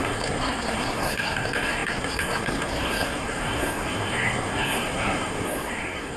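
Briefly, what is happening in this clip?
Chorus of insects.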